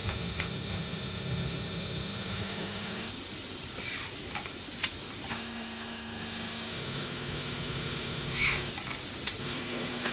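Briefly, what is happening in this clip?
Steady high-pitched whine of the high-voltage supply driving a glow discharge in a syringe-evacuated test tube. Small plastic clicks and taps come from the syringe and tubing being handled.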